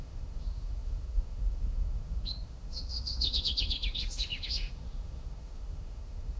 Wayland's Smithy, Ashbury, UK - 050 Birsong
Swindon, UK, 19 February 2017